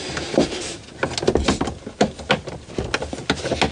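Irregular small clicks and knocks of hands and a tool working on a caravan battery: the battery being turned and its pole clamp screwed tight onto the disconnect switch.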